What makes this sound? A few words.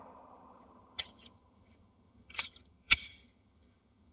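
pistol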